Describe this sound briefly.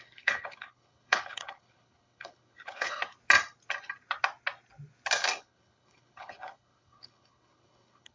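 Small plastic toy train parts being handled and taken apart by hand: irregular clicks, taps and short scrapes as the pieces are pried loose and set down on a hard tabletop.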